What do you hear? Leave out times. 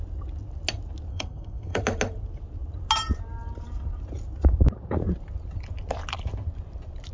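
Metal spoon scraping and knocking against a metal frying pan in quick runs of ringing clinks as fried tomato sauce is scraped off it into a soup pot.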